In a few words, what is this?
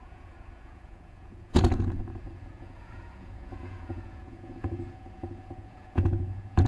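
wind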